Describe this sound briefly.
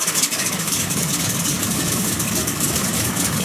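Republic P-47D Thunderbolt's Pratt & Whitney R-2800 Double Wasp radial engine starting.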